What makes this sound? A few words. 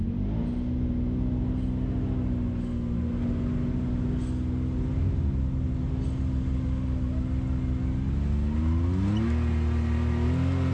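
UTV engine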